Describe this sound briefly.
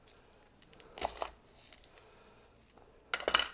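A chef's knife cutting through an onion on a wooden cutting board, with the crackle and tearing of its dry papery skin being split and peeled off.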